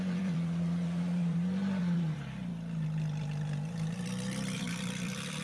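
Ferrari 458 Italia's V8 engine running at low revs as the car pulls away slowly, with a short rise and fall in revs about two seconds in.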